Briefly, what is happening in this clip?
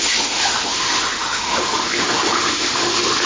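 Arisa pitha (rice-flour and jaggery dough) frying in hot oil in an iron kadhai, sizzling.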